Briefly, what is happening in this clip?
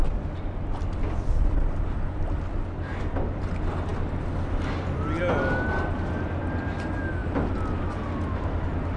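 Scattered metallic clanks and knocks from the steel of the tug-barge unit Defiance and Ashtabula as it passes.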